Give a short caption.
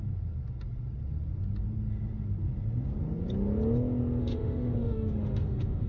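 BMW M4 Competition's twin-turbo straight-six heard from inside the cabin, revving up and falling back in repeated surges as the rear-wheel-drive car is driven on snow, over a constant low rumble of tyres and road.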